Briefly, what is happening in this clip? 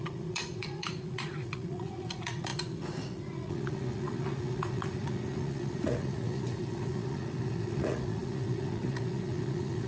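A metal utensil clinks repeatedly against a glass bowl, mixing spinach and egg, over a steady low hum.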